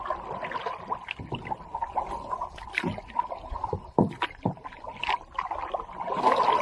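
Gear knocking against an aluminium-trimmed canoe's hull as it is loaded at the water's edge, with small waves lapping at the shore and the boats. Scattered short knocks and clicks, and a louder rush of noise about six and a half seconds in.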